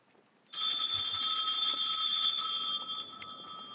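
A small altar bell struck once, its high ringing tones holding for about two seconds and then dying away.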